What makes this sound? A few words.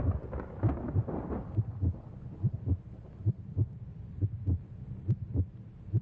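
rumble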